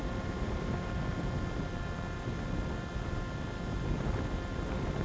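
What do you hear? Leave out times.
A radio-controlled model airplane's motor and propeller whine steadily in flight, heard from on board with wind rushing over the microphone.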